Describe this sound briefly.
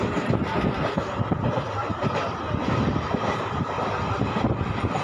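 Passenger train coach running through a station, heard from inside at an open barred window: a steady loud rumble and rattle of wheels on the rails and the moving coach.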